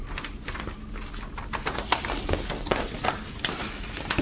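A folded paper poster being unfolded and handled, rustling and crinkling in many small irregular crackles.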